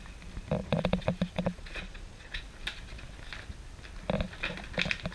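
Paper instruction leaflet being unfolded and handled, crinkling in two spells, about half a second in and again near the end.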